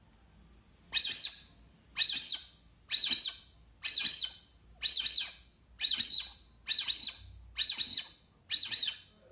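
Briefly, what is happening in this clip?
Maurilio Coelho wooden duck call (pio) blown to imitate the whistle of the Brazilian teal: a quick run of short notes.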